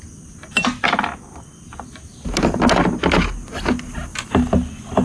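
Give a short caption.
Irregular knocks and thumps against a kayak's hull: a few scattered ones.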